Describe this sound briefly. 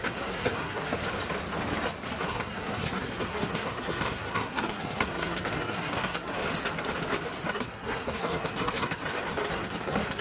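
Vintage farm machinery running steadily, a low engine note under a fast, even mechanical rattle.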